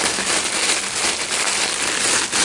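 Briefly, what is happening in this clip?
Clear plastic packaging bag crinkling and rustling as hands turn over and squeeze a small shoulder bag sealed inside it, a continuous run of small crackles.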